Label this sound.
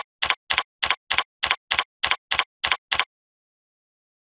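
keyboard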